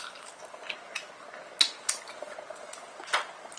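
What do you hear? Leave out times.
Close-miked eating sounds from peeling and eating Cajun-sauced boiled shrimp: sparse, sharp wet clicks and smacks of fingers on the shrimp and chewing.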